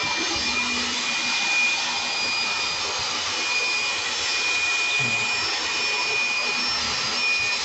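Build Skill high-speed electric air blower running at full speed: a steady high whine over rushing air. It finishes spinning up in the first moment, then holds level.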